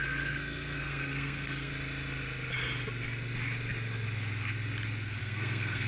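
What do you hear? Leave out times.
Quad (ATV) engine running steadily as it is ridden at low speed.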